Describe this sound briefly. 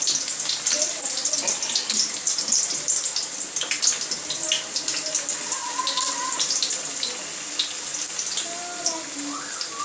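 Smokies sizzling in hot cooking oil in a frying pan: a steady high sizzle with frequent sharp pops and crackles, and now and then a light knock of the fork against the pan as the sausages are turned.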